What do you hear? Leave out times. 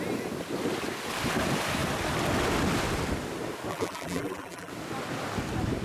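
Small waves breaking and washing up a sandy shore, a steady surf noise that swells and eases. Wind buffets the microphone throughout.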